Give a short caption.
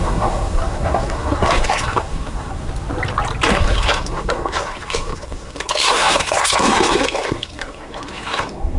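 Water splashing and sloshing in irregular gushes as a plastic bucket on a line is dipped into a spring well and hauled up full.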